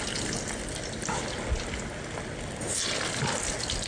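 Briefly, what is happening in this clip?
Cauliflower kofta balls deep-frying in hot ghee.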